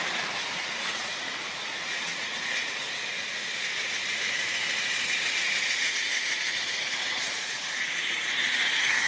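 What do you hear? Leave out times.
Model railway trains running on the track.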